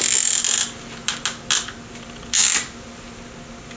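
A dry-erase marker being handled and uncapped at a whiteboard: a short rustle, three light clicks a little over a second in, then a second brief rustle.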